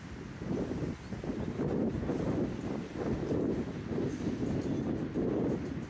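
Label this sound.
wind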